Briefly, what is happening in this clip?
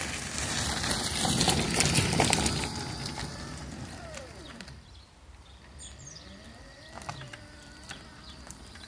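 Mostly near silence.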